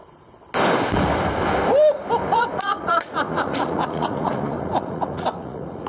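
A .300 Remington Ultra Magnum rifle shot sets off about 3 lb of tannerite: one sudden, very loud blast less than a second in, fading into a long rumbling tail. It is followed by bursts of laughter.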